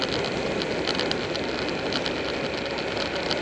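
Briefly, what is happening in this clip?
Steady wind rush over the microphone of a Buell 1125R motorcycle riding at road speed, with its engine running beneath the wind.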